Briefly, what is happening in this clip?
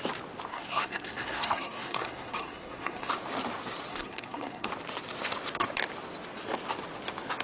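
Paper and card handled while a needle and thread are stitched through a handmade book's binding: irregular rustles, light taps and short scratchy pulls.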